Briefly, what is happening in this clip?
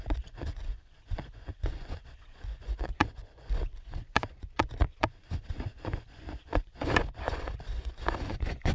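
Paddle strokes from a Decathlon Itiwit 1 inflatable kayak: the aluminium double-bladed paddle splashing and dripping in the water, with frequent small knocks and clicks, over a continuous low rumble.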